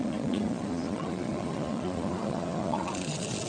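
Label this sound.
engine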